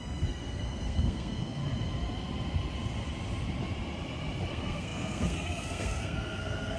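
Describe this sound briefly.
LIRR M9 electric multiple-unit train pulling away and accelerating. Its traction motors give a whine of several tones rising in pitch as it gathers speed.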